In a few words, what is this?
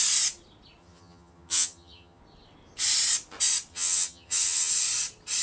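aerosol spray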